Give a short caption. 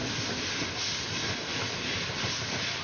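Steam locomotive venting steam with a loud, steady hiss.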